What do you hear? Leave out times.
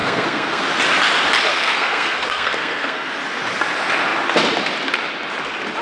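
Ice hockey game sound at the rink: a steady hiss of play with sharp clacks of sticks, puck and boards scattered through it, a few of them standing out.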